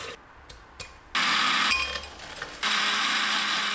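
Countertop blender running in two bursts, blending a fruit smoothie: a short pulse of about half a second a little over a second in, then a longer run of about a second near the end. Soft clicks and handling sounds come before it.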